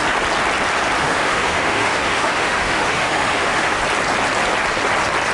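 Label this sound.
audience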